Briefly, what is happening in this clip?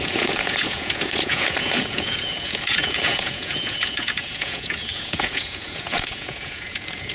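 Irregular crackling and rustling footsteps in wet leaf litter and twigs as a person walks up and kneels down.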